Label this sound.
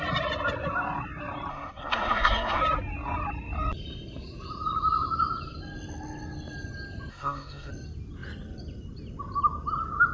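turkey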